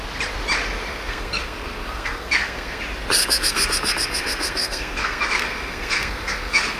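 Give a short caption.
Small birds chirping: many short, quick downward chirps.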